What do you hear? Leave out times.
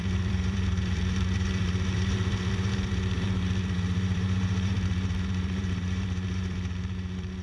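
X-Air microlight's engine and propeller running steadily in flight, a loud, even drone with no change in pitch.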